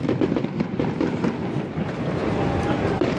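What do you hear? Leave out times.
Fireworks going off.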